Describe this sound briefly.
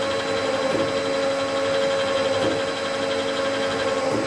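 CNC lathe running: a steady machine whine made of several held tones.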